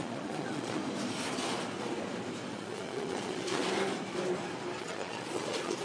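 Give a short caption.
Freight train's container wagons rolling past close by, steel wheels clattering over the rail joints with scattered sharp clicks, at a steady level.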